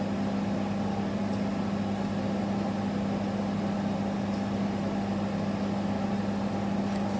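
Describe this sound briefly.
A steady low hum from a running machine or appliance, unchanging throughout, over a faint hiss.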